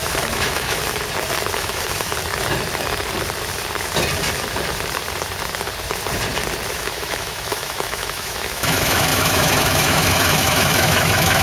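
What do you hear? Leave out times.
A small narrow-gauge diesel shunting locomotive running as it moves a car. Its engine grows gradually quieter.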